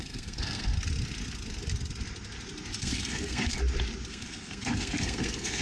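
YT Capra full-suspension mountain bike descending a rough trail: tyres rumbling over dirt and roots, with irregular knocks and rattles from the chain and frame over the bumps.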